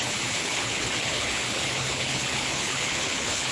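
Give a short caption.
Steady splashing hiss of a tiered public fountain, its arching jets and central plume falling onto the stepped basin.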